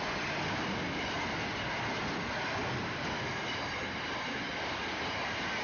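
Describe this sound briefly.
A long intermodal freight train's loaded container wagons rolling past close by, a loud, steady run of steel wheel and rail noise that does not let up.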